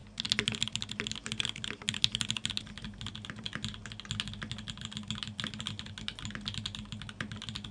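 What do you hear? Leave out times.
Fast typing on an ORI CLS-2//65 custom mechanical keyboard fitted with lubed Tangerine linear switches, TX switch films, a brass middle plate and GMK keycaps: a dense run of key clacks with a few short pauses.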